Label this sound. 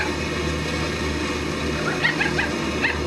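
dog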